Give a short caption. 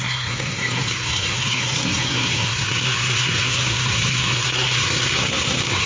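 John Deere 5050D tractor's three-cylinder diesel engine running steadily under load while pulling a disc harrow through dry soil.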